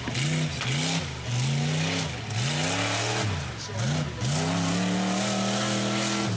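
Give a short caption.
Lifted mega truck's engine revving hard over and over, its pitch climbing and dropping in quick blips.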